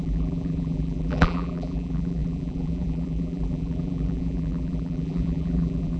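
A single sharp click about one and a half seconds in, like a box shutting, as the surgical laser fires a flash into the patient's eye to seal a retinal hole. Under it runs a steady low hum.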